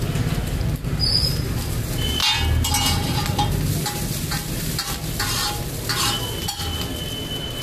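Chow mein noodles sizzling on a hot flat griddle while steel spatulas toss them. Several sharp metal scrapes of the spatulas across the griddle come in the second half.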